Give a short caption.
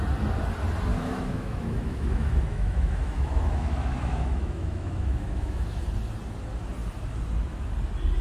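Road traffic on a wet city street: a steady low rumble of engines.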